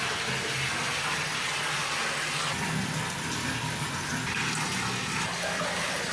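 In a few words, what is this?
water tap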